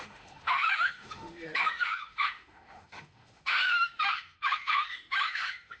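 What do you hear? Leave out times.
Small dog barking in sharp, high-pitched yaps, several in quick succession at a time, with short pauses between the runs.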